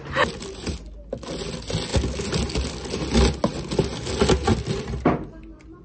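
Honeycomb kraft-paper packing wrap crinkling and rustling as an item is unwrapped from a parcel, with many small crackles, stopping about five seconds in.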